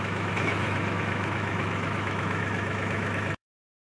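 Sonalika DI-47 RX tractor's diesel engine idling steadily. It cuts off abruptly about three and a half seconds in.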